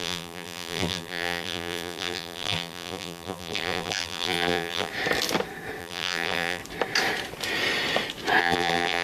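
Hands and a tire tool working a solid Tannus airless tire onto a bicycle rim: scattered sharp clicks and knocks over rubbing and rustling of rubber and zip ties. There is a louder stretch of rustling near the end.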